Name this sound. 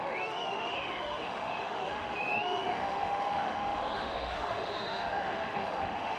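crowd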